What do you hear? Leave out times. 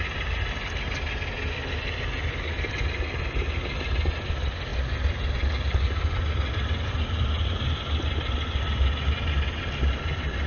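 HO scale model freight train running on the layout's track.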